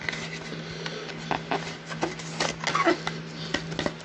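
Trading cards and a foil pack wrapper handled by fingers, making scattered soft rustles and light clicks as the cards are worked out of the pack.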